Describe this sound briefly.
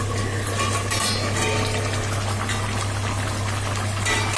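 Chicken in sauce simmering and bubbling in a kadai under a steel plate lid, a steady soft bubbling hiss.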